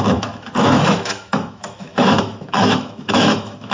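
Corrugated plastic drain hose of a twin-tub washing machine being pulled out hand over hand from under the machine's base, scraping and rubbing in repeated strokes, about seven, roughly one every half second.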